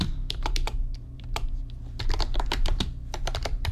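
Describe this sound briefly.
Continuous typing on a backlit computer keyboard: a dense stream of key clicks and key-bottoming taps.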